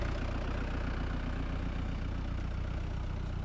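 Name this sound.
tractor engine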